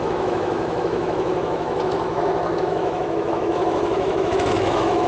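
Garlic grinding machine with stone grinding discs running steadily. About four and a half seconds in, its sound grows louder and fuller as garlic goes through the grinder.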